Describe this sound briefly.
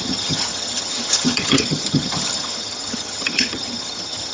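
Light metallic clicks and clinks of a 1950s Eaton limited-slip differential being assembled by hand: the steel cross pin and gears are knocked against the cast case as they are fitted.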